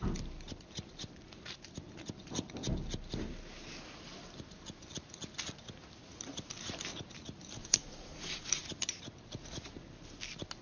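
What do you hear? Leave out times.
Hair-cutting scissors snipping through hair, soft and close, in quick irregular runs of many snips with short pauses between them.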